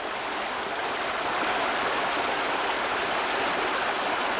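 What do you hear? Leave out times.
A small mountain stream pouring over boulders into a pool.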